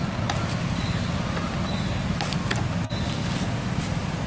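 Outdoor background noise: a steady low rumble with a few sharp clicks and some faint, short high chirps.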